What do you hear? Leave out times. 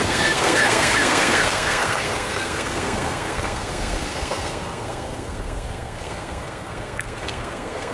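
Gentle ocean waves breaking and washing up a sandy beach.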